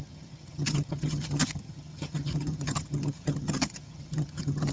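Typing on a computer keyboard: soft key clicks in short, irregular runs with brief pauses between them.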